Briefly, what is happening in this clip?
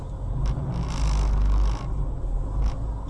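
Car engine and road rumble picked up by a dashcam inside the cabin, steady and low.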